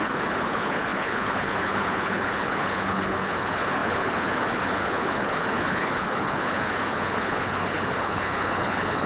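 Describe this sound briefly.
Steady rushing airflow over a wing-mounted camera on an electric RC glider in flight, with a thin, steady high-pitched whine running under it.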